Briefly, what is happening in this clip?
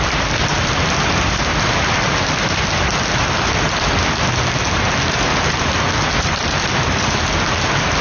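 Heavy rain falling steadily on a wooden deck and leafy garden plants, with water streaming off the edge of a thatched roof.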